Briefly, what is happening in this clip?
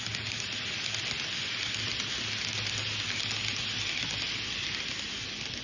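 N gauge model train running on the layout track: a steady crackling rush of small wheels on rail with fine ticks.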